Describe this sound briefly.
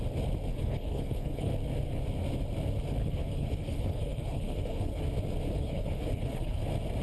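Normally aspirated four-cylinder engine of a 1986 Porsche 944 driven hard on track, heard from inside the cabin, its revs rising and falling repeatedly. Heavy wind and road rumble run underneath.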